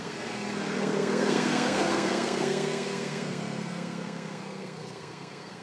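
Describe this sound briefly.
A motor vehicle driving past.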